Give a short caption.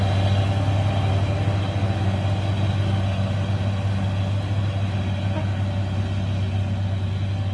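Diesel engine of a two-axle truck loaded with oil palm fruit bunches, pulling up a dirt hill.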